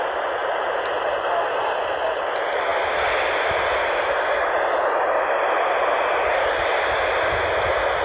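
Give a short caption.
Yaesu FT-470 handheld radio's speaker playing the AO-91 FM satellite downlink.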